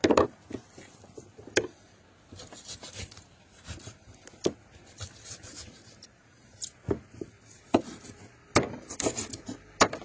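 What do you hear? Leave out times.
A kitchen knife jointing a raw duck on a cutting board.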